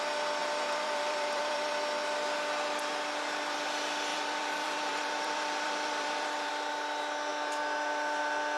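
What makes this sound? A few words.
machine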